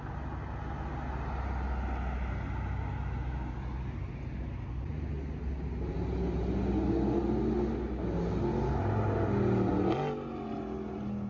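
A sports car's engine revving hard as it accelerates past, its note climbing and growing louder, then dropping suddenly just after the loudest point and carrying on at a steadier, lower note as it pulls away. Before it, a steady low rumble of engines.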